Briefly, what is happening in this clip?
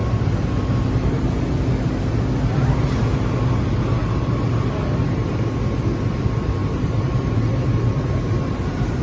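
SCM Record 132 CNC machining centre running: a steady low hum with a faint whine that comes and goes.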